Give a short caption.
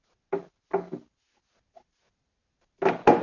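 A few short knocks from the keyboard tray of a sit-to-stand desk converter being handled and tilted.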